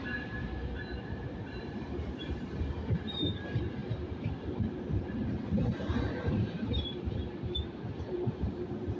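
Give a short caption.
COASTER bilevel commuter train pulling in alongside the platform.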